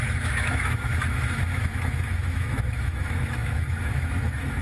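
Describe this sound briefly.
Ford F-150 pickup's engine running steadily as the truck drives through a shallow, iced-over stream, with water sloshing and broken ice scraping and cracking against it. Sharp knocks come now and then.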